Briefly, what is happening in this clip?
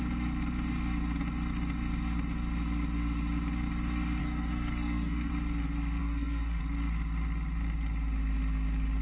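DLE 30 single-cylinder two-stroke gas engine of an RC Beaver floatplane, heard from on board: running steadily with wind rush on the microphone.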